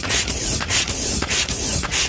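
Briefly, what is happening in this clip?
Electric air pump running, blowing air through a hose into the inflatable ATV's vinyl wheels, with a low hum under a rapid, uneven scratchy crackle.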